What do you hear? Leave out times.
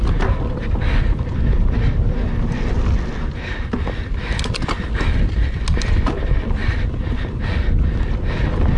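Wind rumbling on the microphone of a mountain bike riding along a trail, with scattered sharp clicks and rattles from the bike over rough ground.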